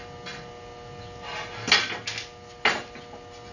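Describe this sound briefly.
Irregular clicks, clinks and knocks of small fasteners and parts being handled and fitted into the T-slots of a metal CNC router frame, over a steady hum.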